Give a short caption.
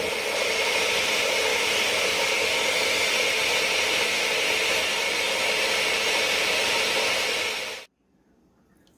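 Countertop blender running steadily at high speed, blending a strawberry and Greek yogurt shake.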